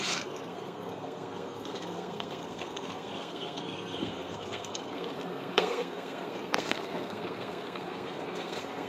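Spinach curry with potatoes simmering and bubbling in a kadai as the excess water cooks off, stirred with a metal spoon. Two sharp clinks of the spoon against the pan about six and seven seconds in.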